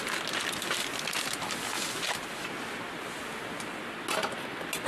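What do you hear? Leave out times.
Clinks and knocks of dishes and utensils being handled, in scattered short bursts.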